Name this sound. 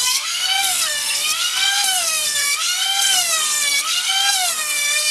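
electric planer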